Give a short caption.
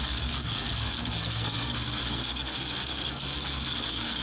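Hail and heavy rain pelting a car's windscreen and body, heard from inside the car, over a low steady hum from the car.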